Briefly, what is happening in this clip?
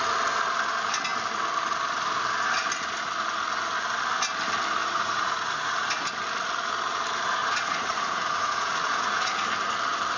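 Candy packaging machine running: a steady mechanical hum with mint candies rattling in its feeder bowl, and light clicks repeating at an even pace from the machine's cycle.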